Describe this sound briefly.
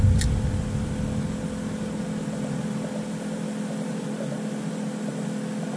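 Steady low hum of a small battery-powered aquarium aerator pump.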